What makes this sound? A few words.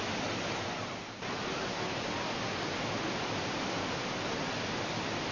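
waterfall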